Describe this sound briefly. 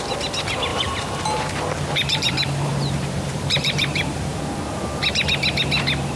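A songbird singing.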